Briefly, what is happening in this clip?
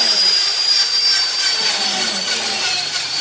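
Electric angle grinder with a carving disc cutting into wood: a continuous high motor whine that dips and rises in pitch as the disc is pressed into the wood and eased off, over a steady rasping of wood being ground away.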